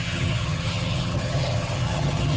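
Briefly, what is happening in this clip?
Caterpillar Challenger MT865C rubber-tracked tractor's diesel engine under load, pulling a Sunflower 1435 disk harrow.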